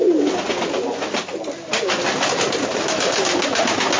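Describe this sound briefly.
A flock of domestic pigeons cooing continuously in a loft, many birds overlapping.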